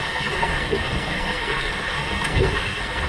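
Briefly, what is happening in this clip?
Water against the hull of a small drifting fishing boat, a steady watery hiss with a few dull low knocks.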